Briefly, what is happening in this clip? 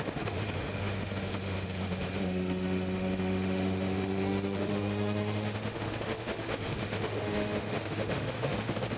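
Motorcycle engine running at road speed, recorded from a camera mounted on the bike, under a heavy rush of wind and road noise.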